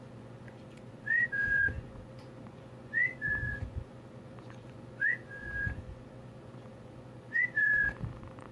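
A person whistling a soft two-note call four times, about every two seconds: each a short upward-sliding note followed by a held, slightly lower steady note.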